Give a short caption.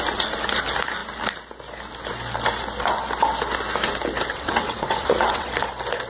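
A spoon stirring and beating cornmeal batter in a plastic bowl.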